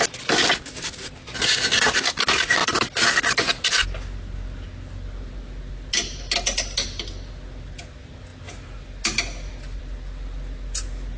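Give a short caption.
A stiff brush scrubbing the gears and carrier of a Land Rover Series III differential to clean it: irregular, rapid scraping strokes.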